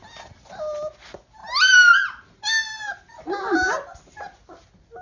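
Entlebucher Mountain Dog puppies, about four weeks old, whimpering and yelping in a string of short, high-pitched cries, the loudest about two and three seconds in, then fading to small squeaks.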